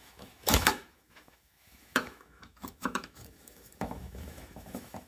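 Flathead screwdriver prying at a plastic push-pin clip of a car door's weather strip against the metal door frame: a handful of sharp clicks and scrapes, the loudest about half a second in.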